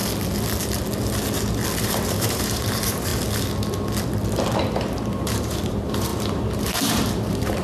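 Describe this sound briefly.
Packaging of a dog-training clicker being crinkled and torn open by hand.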